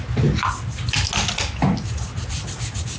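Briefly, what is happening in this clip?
A cloth shop towel wiping and rubbing around a metal colander rim.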